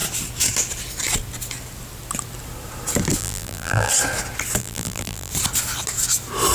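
Magic: The Gathering cards being handled and flipped through in the hand, heard as scattered faint clicks and slides of card stock. Near the end a breathy exhale lasts under a second.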